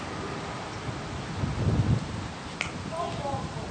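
Wind rumbling on the microphone, loudest about halfway through, then a single sharp crack of a cricket bat striking the ball, followed by brief distant shouts from the players.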